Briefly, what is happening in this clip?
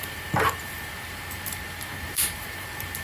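K'nex plastic rods and connectors being snapped together by hand: a handful of short, sharp clicks spread through otherwise quiet.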